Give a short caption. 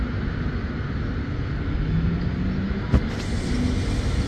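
Sydney Trains K set double-deck electric train pulling out and rumbling past, its motor whine rising in pitch as it gathers speed.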